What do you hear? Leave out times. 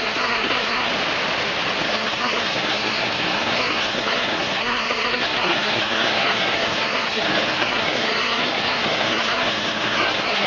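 Tall mountain waterfall in spring snowmelt flow: a steady, even rush of water falling onto rocks, heard close to its foot.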